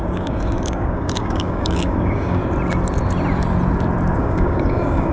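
Wind rumbling on the microphone, with scattered small clicks and scrapes of hands handling a small catfish while working a soft-plastic worm and hook out of its mouth.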